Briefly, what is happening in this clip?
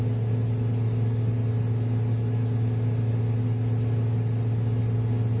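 A combine harvester's engine running with a steady hum.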